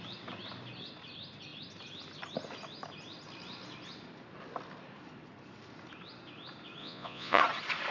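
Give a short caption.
Dry dirt clumps crumbled by hand, grains trickling and falling into a plastic bucket.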